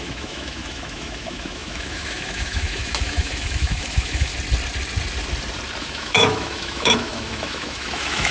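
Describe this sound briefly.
Spring water pouring steadily from a stone spout onto rocks and into a cast-iron kettle.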